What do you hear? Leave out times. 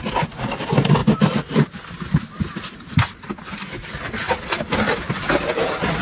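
Old wooden door casing being pried and pulled off the wall around a doorway.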